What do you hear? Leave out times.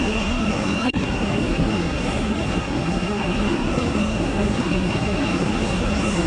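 Steady airliner noise heard from inside the cabin: an even rush of engine and air noise with a few faint constant tones running through it.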